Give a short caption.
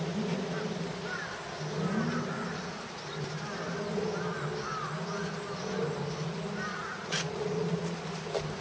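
A low buzzing hum that swells and fades throughout, with short, faint, high chirps repeated over it and a few sharp clicks.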